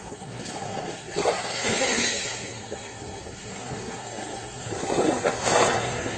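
Small waves washing up a pebble beach, twice: each wave comes in with a hiss and the rattle of pebbles stirred by the water, about one and a half seconds in and again about five and a half seconds in. Between the waves, low steady wash of the calm sea.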